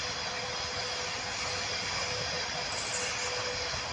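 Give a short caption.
VL80S electric locomotives hauling a freight train past: a continuous rumble of wheels on rail, with a steady hum.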